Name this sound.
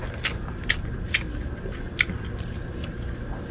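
rooster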